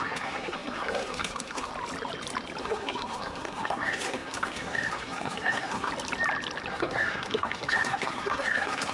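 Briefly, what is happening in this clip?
Hands kneading and smoothing soft clay over a crumpled aluminium-foil core.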